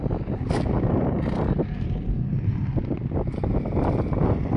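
Motocross dirt bike engine running as the bike jumps and rides past, mixed with wind buffeting the microphone.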